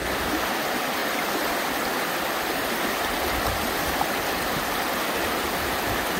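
Fast mountain river rushing over a shallow stony riffle: a steady, even rush of water.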